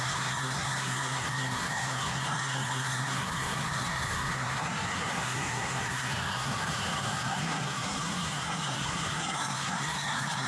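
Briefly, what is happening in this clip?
Valtra N103 tractor's four-cylinder diesel engine running steadily under load, powering a front-mounted Trejon Optimal snow blower, with a constant rushing hiss of snow being cut and thrown from the chute.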